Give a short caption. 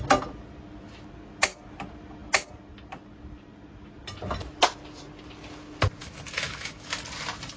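Kitchen handling sounds: scattered knocks and clicks as a grill pan is set on a gas burner and steaks are handled, over a steady low hum.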